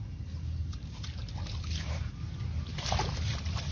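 A hooked fish thrashing and swirling at the water's surface, with water sloshing and splashing, strongest about two and three seconds in, over a steady low rumble.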